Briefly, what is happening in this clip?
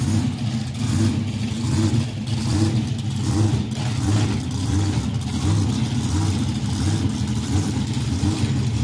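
Monster truck engines running loud and rough, idling and revving as the trucks pull away.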